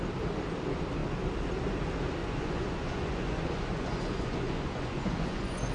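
Steady low rumble of nearby traffic, with no distinct events.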